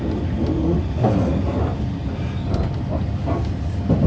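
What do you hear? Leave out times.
Low, steady rumble of a CR200J push-pull train carriage running on the rails, heard from inside the car, with a few faint knocks.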